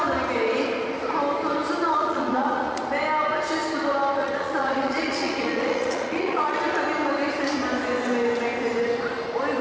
Dalaman airport, Turkey - 919 airport announcements
Recording of airport announcements for a flight to Istanbul.
AB stereo recording made from internal mics of Tascam DR 100 MK III.
24 September 2022, ~12:00